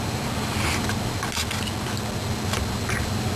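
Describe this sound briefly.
Handling noise of a rifle-mounted scope camera: scattered clicks and scrapes over a steady low hum.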